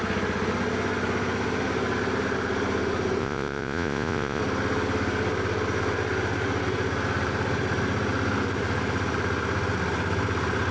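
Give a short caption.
Suzuki Address V50 scooter's 49cc fuel-injected four-stroke single-cylinder engine idling steadily.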